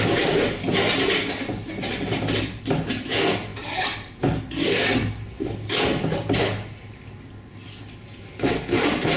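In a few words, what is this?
painting knife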